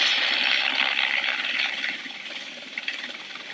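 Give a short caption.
Helicopter turbine and rotor running with a steady rushing noise and a faint high whine.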